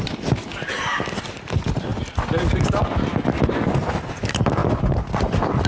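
Microphone handling noise: a rapid run of knocks, clicks and rustles as a microphone is handled and fitted, with indistinct low voices underneath.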